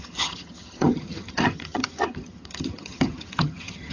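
Handling noise from a plastic jar lid and coaxial cable turned over in the hands: irregular light clicks and rustles, the sharpest about a second in and again about one and a half seconds in.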